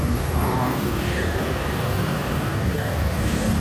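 Steady street traffic noise: a continuous low rumble with a hiss over it.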